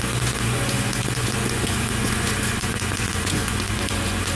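Side buttons of a Prestigio Muze F3 smartphone clicking faintly as they are pressed again and again, over a low steady hum. The power button clicks but the phone does not switch on, a sign that the button or its flex cable is not making contact.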